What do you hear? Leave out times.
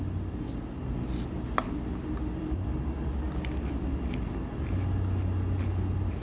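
Cutlery clinking against dishes while eating.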